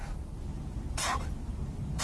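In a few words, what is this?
breathing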